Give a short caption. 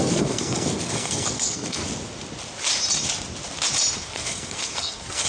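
Footsteps crunching and rustling through dry fallen leaves and brush, in two longer spells of walking.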